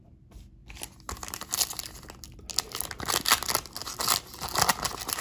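Foil wrapper of a Panini Prizm basketball card pack crinkling as it is handled and torn open, a dense irregular rustle starting about a second in.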